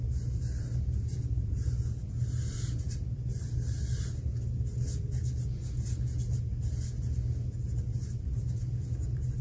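Graphite pencil scratching on paper in short irregular strokes as lines, tick marks and letters are drawn, over a steady low hum.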